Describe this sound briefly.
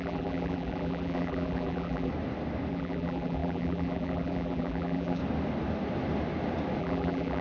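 Car driving: steady low road and tyre rumble with no change in pace.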